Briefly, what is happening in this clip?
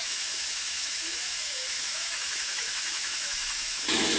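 A shower running steadily.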